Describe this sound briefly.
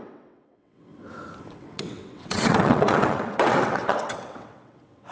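Steel hammer striking a pin punch on a differential part held in a bench vise, driving out a retaining pin: a few scattered knocks.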